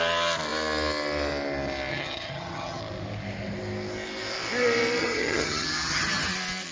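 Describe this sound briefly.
Racing motorcycles running past one after another, loud, with about four passes; each engine note rises as the bike approaches and drops as it goes by.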